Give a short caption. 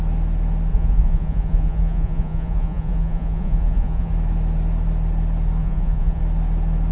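Bus engine idling steadily, heard from inside the cabin.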